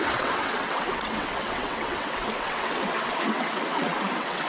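River water running over and between rocks in a shallow riffle: a steady, even rush.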